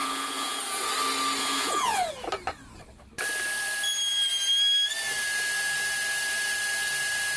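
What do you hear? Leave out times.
Metabo table saw running.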